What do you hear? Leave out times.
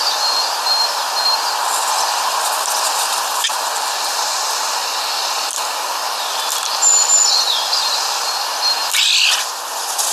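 Common starling singing.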